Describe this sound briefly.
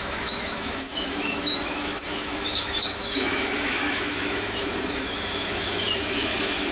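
Aquarium aeration running: a steady low hum and bubbling from the air stone, with short high chirps scattered throughout.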